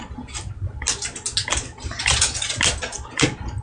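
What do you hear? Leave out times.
Topps Chrome baseball cards being flipped one behind another in the hands.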